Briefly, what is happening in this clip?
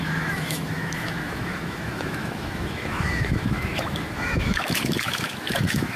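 Crows cawing over and over in the background. Occasional sharp knocks and splashes come from close by.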